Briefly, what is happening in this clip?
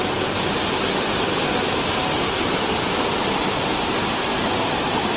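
Small waterfalls cascading over rocks into a whitewater stream: a steady rush of falling and churning water.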